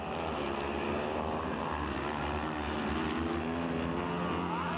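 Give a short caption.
Several 500 cc kartcross buggies racing on a dirt track, their engines revving up and down as they pass.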